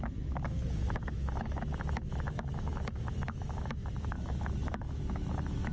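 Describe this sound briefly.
Wind rumbling on the microphone of a camera on a bicycle riding on a wet road in rain, amid motorbike and car traffic, with many quick irregular clicks and taps.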